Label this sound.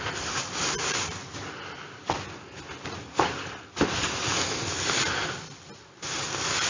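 hay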